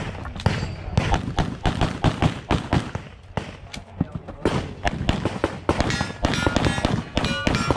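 Rapid pistol fire from a Sig Sauer P320 X5 Legion shooting a competition stage, mostly in quick pairs, with a short pause a little before halfway as the shooter moves. In the second half, hit steel targets clang and ring.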